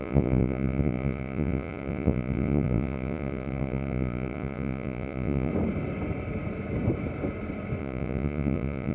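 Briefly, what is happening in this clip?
Wind buffeting the microphone and water rushing along the hull of a J/111 sailboat under way, a continuous irregular rush strongest in the low range.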